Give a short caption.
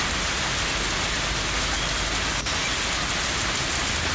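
Steady heavy rain falling.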